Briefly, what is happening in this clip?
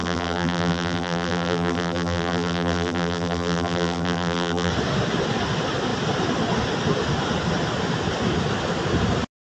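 Water of a tall cascading waterfall pouring over rock in a steady rush.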